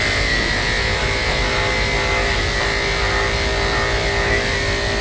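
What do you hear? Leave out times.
Electric dog grooming clippers with a 10 or 15 blade running with a steady hum as they clip a miniature poodle's neck coat short, against the grain.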